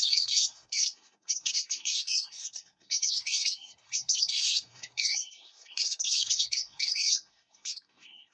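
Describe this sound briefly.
Lovebirds chattering.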